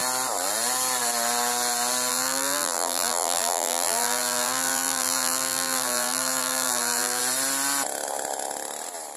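Small chainsaw running at high revs while cutting lengthwise through a palm trunk. Its pitch dips briefly several times as the chain bites and bogs in the wood. The sound fades away near the end, followed by a few quick sharp knocks.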